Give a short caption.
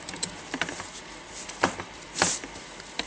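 Handling noise from reassembling a cordless drill: irregular small clicks, taps and knocks of plastic and metal parts as the gearbox and motor are fitted into the plastic housing, with brief rustles of gloved hands.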